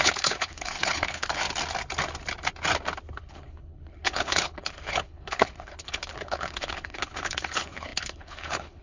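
Foil bag of cheese Doritos tortilla chips crinkling and crackling as it is opened and hands rummage inside, with a brief lull about three and a half seconds in.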